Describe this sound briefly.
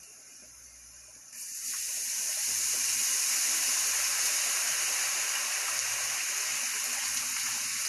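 Liquid poured from a plastic measuring pitcher into a skillet of onions.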